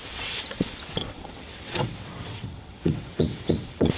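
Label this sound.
wood chopping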